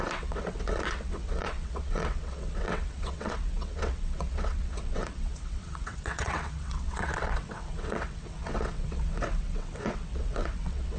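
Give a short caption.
A person biting and chewing pressed edible chalk, starting with a Glinomel «Paris» stick: a long run of crisp crunches, with a few louder snapping bites. A steady low hum runs underneath.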